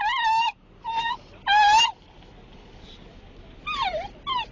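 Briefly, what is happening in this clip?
Dachshund whining in a string of high, wavering calls, several of the longer ones sliding down in pitch.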